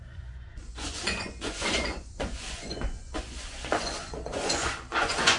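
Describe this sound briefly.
Broom sweeping wooden drill cut-outs and sawdust across an OSB plywood floor into a dustpan, in a series of short sweeping strokes.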